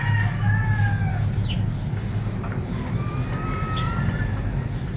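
Red junglefowl calling: two drawn-out pitched calls about a second long each, with short sharp chirps between them, over a steady low hum.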